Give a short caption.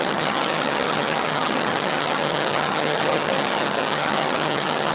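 A mountain creek rushing steadily over rocks and small rapids: an even, constant rush of running water.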